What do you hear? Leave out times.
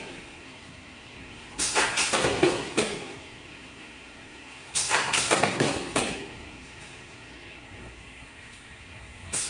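Semi-automatic medicine carton packing machine cycling.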